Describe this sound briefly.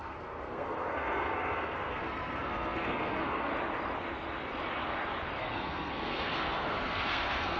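Jet engines of an Airbus A320 airliner on landing approach.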